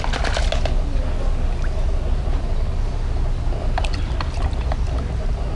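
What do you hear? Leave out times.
Wind rumbling on the microphone.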